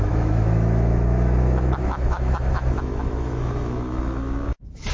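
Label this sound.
motorcycle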